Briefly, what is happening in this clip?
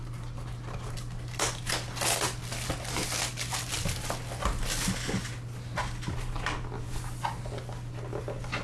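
Plastic and foil wrappers of football card packs crinkling and tearing as they are opened by hand, in irregular crackly bursts over a steady low hum.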